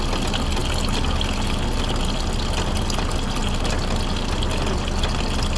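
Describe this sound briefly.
A thin stream of fuel-flooded crankcase liquid pouring steadily from a Honda-clone single-cylinder engine into a plastic drain pan. The crankcase is full of gasoline.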